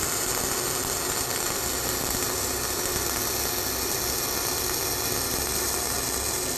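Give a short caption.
Flux-core wire-feed welding arc burning overhead on a steel plate.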